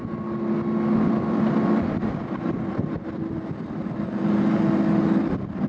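A crane's engine running with a steady low hum that swells louder twice, each time for a second or so, as the crane swings its load.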